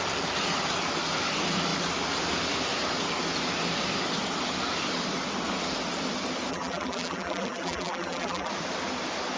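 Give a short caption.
Model railway train, a Class 50 diesel locomotive hauling a rake of coaches, running along the track with a steady rushing rumble of wheels and motor.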